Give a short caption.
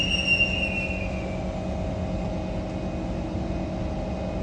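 Kawasaki Heavy Industries C151 metro train running, heard from on board: a steady rumble with a held hum.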